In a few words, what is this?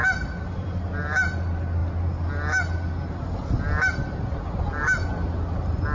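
goose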